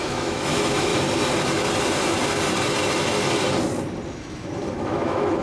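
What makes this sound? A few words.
torch flame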